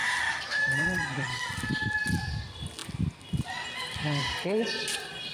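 A rooster crowing: one long, drawn-out call that holds nearly level for about two and a half seconds, followed by a few low thumps.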